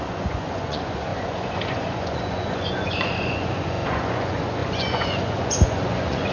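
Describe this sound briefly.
Birds calling in short, repeated high bursts over a steady rushing background noise that slowly grows louder.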